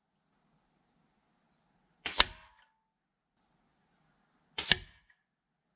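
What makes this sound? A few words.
air rifle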